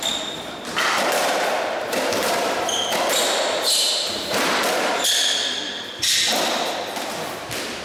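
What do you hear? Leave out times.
Racketball rally in a squash court: the hollow rubber ball smacking off the rackets.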